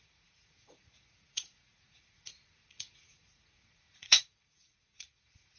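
Benchmade Stryker automatic folding knife being worked by hand: a series of about five sharp metallic clicks and snaps, the loudest about four seconds in as the spring-loaded blade fires open and locks.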